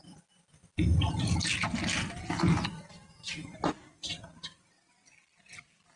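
Hand mixing and squeezing atta flour, moistened for dough, in a steel bowl: faint squishing and rustling for about two seconds, then a single sharp click about four seconds in.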